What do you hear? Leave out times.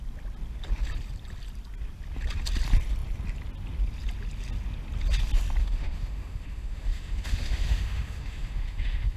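Water splashing and sloshing against a kayak as a large hooked stingray thrashes at the surface beside it, with wind rumbling on the microphone.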